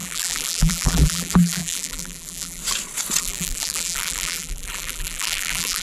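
Dry grass stems and dead leaf litter rustling and crackling as a hand rummages at the base of a fern clump to pick fiddleheads, with a few louder knocks about a second in.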